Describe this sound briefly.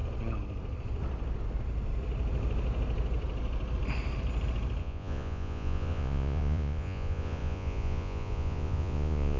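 Honda Africa Twin 1100's parallel-twin engine running steadily at low road speed as the motorcycle rolls along, with most of its sound in the low range.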